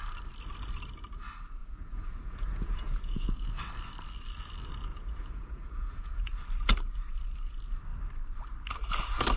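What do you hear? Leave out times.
Water splashing and sloshing against a plastic kayak's hull as a hooked yellowfin tuna is worked alongside, over a steady low rumble. There are a few sharp knocks.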